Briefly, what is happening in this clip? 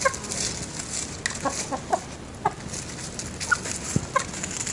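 Young cockerels and a hen clucking softly in short runs of quick calls while scratching and pecking through dry leaf litter, the leaves rustling throughout.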